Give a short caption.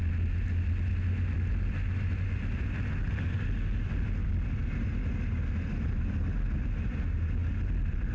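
Steady, loud road and wind noise of a moving vehicle: a low rumble with tyre hiss from a concrete road surface, unchanging throughout.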